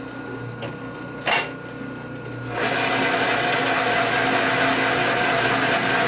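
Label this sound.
electric motor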